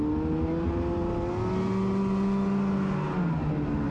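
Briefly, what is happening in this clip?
Arctic Cat Riot 8000 snowmobile's two-stroke 800 twin running down a trail. Its pitch rises and falls again and again as the throttle is worked.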